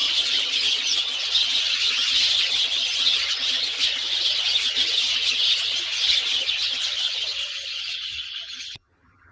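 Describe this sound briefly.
Dense chorus of birds chirping.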